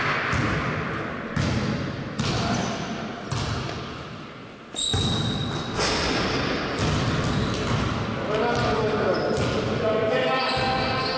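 A basketball being dribbled and bounced on a gym floor, with repeated sharp strikes that ring out in the large hall. Players' voices call out over it.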